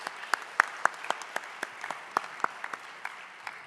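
Audience applauding: a dense patter of clapping with a few loud, close claps standing out, tapering off near the end.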